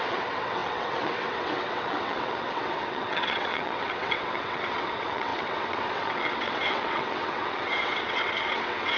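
Freight train cars rolling steadily across a steel girder bridge, a continuous rumble of wheels on rail. From about three seconds in, short high-pitched squeals from the wheels come and go.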